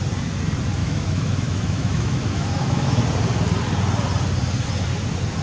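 Steady low background rumble, with a few faint high chirps about two and a half seconds in.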